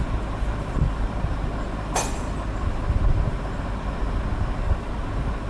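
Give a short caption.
An uneven low rumble of background noise heard through a video call's microphone, with three sharp clicks.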